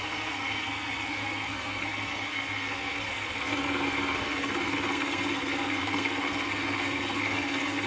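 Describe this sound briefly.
Milling machine running steadily.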